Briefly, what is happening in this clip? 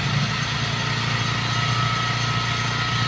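Portable generator's engine running steadily at a constant speed, a low hum with a thin steady whine above it.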